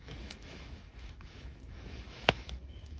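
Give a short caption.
Eating from an aluminium mess tin: scattered clicks and a short scrape as utensils work in the tin, with quiet chewing.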